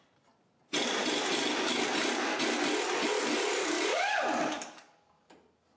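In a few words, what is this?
power tool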